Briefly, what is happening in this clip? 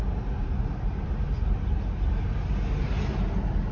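Road noise inside a moving car's cabin: a steady low rumble of tyres and engine.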